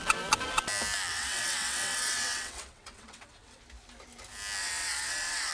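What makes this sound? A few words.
buzzer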